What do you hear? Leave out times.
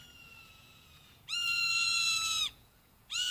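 Young hawk calling in answer to its mother.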